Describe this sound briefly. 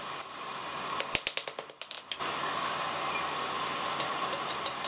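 Quick runs of light hammer taps on a thin red-hot steel rod worked over an anvil's horn, coming in bursts with short pauses between, over a steady background hum.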